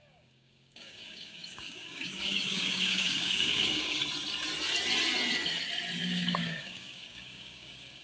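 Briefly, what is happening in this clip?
Off-road vehicle driving through boggy water.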